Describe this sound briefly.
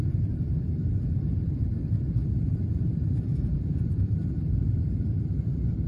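Airliner cabin noise in flight: a steady low rumble of the jet engines and rushing air, heard from inside the cabin at a window seat, with a faint steady whine above it.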